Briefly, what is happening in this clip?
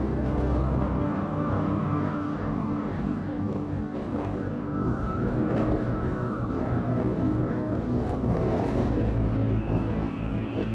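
Dark ambient noise soundtrack: a dense, steady low rumbling drone with warbling tones wavering above it.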